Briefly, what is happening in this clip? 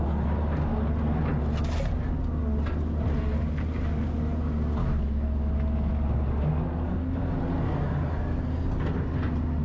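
Cat 320GC excavator's diesel engine and hydraulics running under load as it digs and loads a dump truck. The engine and pump note dips and recovers several times as the boom and bucket work, with scattered knocks and clanks throughout.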